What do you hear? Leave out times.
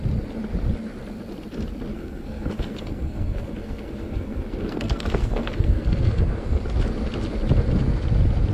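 XC/trail mountain bike riding down a dry dirt track: tyres rumbling over the ground, the bike rattling and knocking over bumps, and wind on the microphone.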